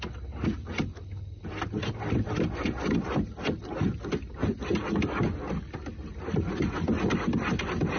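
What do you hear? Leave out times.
A dog splashing and pawing at the water in a plastic stock tank filled by a running garden hose: irregular splashes and slaps, some sharp and loud.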